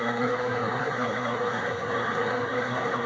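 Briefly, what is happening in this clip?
Metal lathe running steadily: a constant motor hum with a steady mid-pitched whine as the spindle turns a Delrin rod.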